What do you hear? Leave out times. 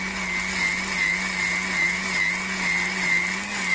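Electric mixer grinder running steadily, grinding boiled chillies, tomato and ginger with water into a wet chutney paste in its steel jar.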